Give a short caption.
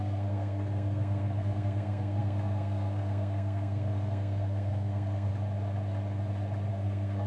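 Front-loading washing machine running with a steady low motor hum while it makes another attempt to start its spin.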